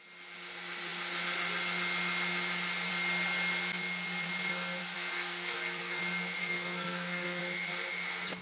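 Handheld electric polisher running with its pad pressed on a steel cleaver blade, polishing the flat. The motor winds up over about the first second, runs steadily with a constant whine, then stops abruptly near the end.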